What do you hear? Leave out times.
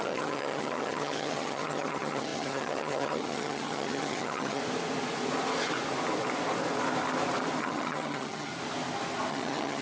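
Egg sizzling in a nonstick frying pan on a gas burner, with wooden chopsticks scraping and tapping against the pan in scattered short clicks as the egg is stirred and scrambled. A steady mechanical hum runs underneath.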